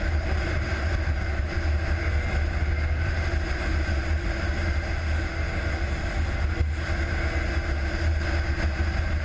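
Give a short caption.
Polaris racing snowmobile's two-stroke engine running hard at a steady high rev at speed, with wind buffeting the helmet-mounted microphone.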